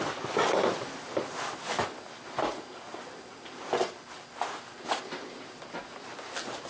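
Irregular light clicks, crinkles and knocks of a disposable aluminium foil roasting pan and carving knife as a roast turkey is carved and its meat pulled apart by hand.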